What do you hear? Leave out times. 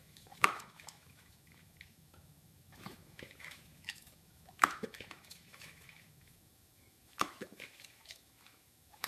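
A chocolate Labrador snapping up pieces of popcorn.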